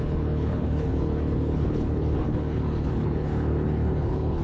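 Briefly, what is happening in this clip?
Yamaha F6 single-cylinder four-stroke outboard running steadily at part throttle during its break-in, its noisy drone resonating through the small aluminium canoe.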